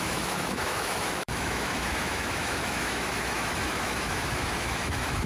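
Steady hiss of heavy hurricane rain falling, broken by a momentary dropout about a second in, with a few low thumps near the end.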